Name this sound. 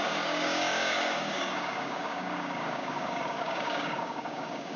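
pile driver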